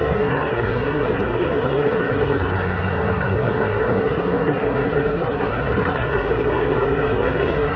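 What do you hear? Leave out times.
Wedico CAT 345D LME 1:14.5 scale RC hydraulic excavator running as it moves its boom and bucket, a steady whine from its hydraulic pump that wavers slightly in pitch.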